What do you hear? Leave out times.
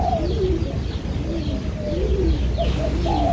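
Spotted dove cooing, short coos repeated in quick succession, with small birds chirping high above it.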